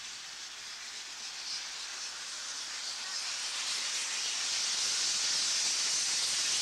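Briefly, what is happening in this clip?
Narrow-gauge 0-4-4-0 steam locomotive No 5 Hamra approaching.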